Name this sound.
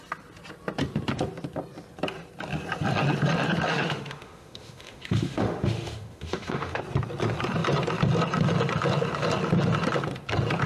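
water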